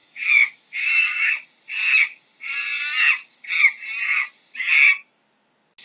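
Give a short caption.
Monkey calls.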